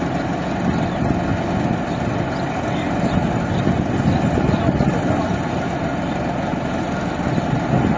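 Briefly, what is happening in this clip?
New Holland combine harvester running steadily with its unloading auger engaged, discharging threshed rice grain into a truck: a dense, continuous machine noise.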